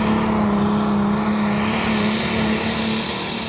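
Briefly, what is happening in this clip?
Diesel pulling tractor at full throttle under heavy load while it drags a weight-transfer sled. The engine note is loud and held near steady, with a harsh high hiss over it.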